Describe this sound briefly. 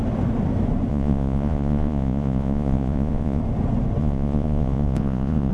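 Vehicle engine and road noise heard from inside the cabin while driving at a steady speed, the engine note shifting a little now and then.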